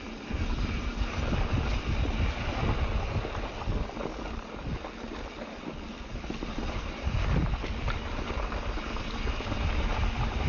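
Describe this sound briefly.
Mountain bike riding on a dirt trail: wind rushing over the camera microphone in a gusting low rumble, with the noise of the tyres and bike rolling over the ground.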